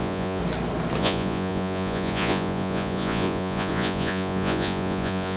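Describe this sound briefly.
Dog tearing and chewing at a brown paper shopping bag: scattered crinkles, rustles and small rips of paper.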